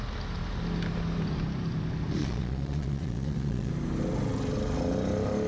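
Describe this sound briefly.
ATV engine running under changing throttle while riding, its pitch rising and falling.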